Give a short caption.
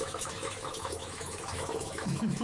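Tap water running steadily into a bathtub.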